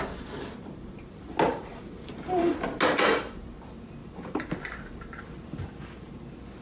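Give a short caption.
Irregular clicks and knocks of plastic toy pots, pans and play food being handled on a plastic toy kitchen.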